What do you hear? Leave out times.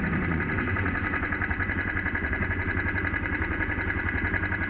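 Go-kart engine heard from on board.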